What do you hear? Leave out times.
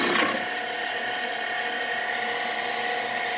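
Small benchtop metal lathe running steadily, its motor whining.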